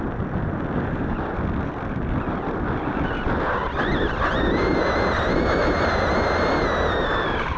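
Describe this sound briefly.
Airflow rushing over the microphone of a small keychain camera riding on a hand-launched glider in flight, with a whistle that rises and falls in pitch several times.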